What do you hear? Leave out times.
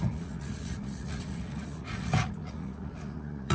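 A knife slicing through a thick grilled steak on a wooden cutting board: faint rasping strokes through the seared crust.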